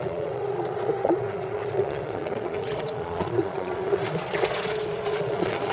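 Rebuilt Polaris MSX 140 personal watercraft engine running at a steady, even pitch during its first water test and break-in, with small water slaps and splashes close by.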